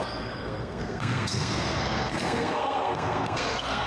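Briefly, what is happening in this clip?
Basketballs bouncing on a hardwood gym floor and dunks on the rim, with players' voices and shouts, all echoing in a large gym.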